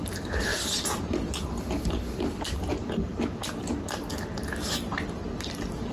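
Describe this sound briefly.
Close-miked mouth sounds of a person eating chicken curry in gravy by hand: wet chewing, lip smacks and biting, with irregular short clicks throughout.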